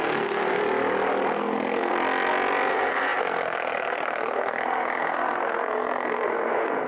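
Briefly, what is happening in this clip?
Several racing motorcycle engines running together at high revs, their pitches overlapping and wavering with no break.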